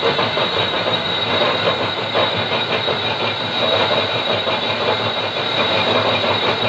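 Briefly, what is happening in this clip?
Metal lathe turning a large grooved belt pulley, the tool bit cutting the spinning metal: a loud, even, rattling grind with a steady high-pitched whine over it.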